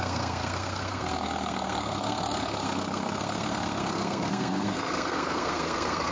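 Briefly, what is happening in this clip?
Heavy diesel engine running.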